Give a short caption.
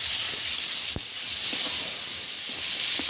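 Cauliflower florets sizzling as they fry in mustard oil in an iron kadai, stirred with a metal spatula that scrapes the pan.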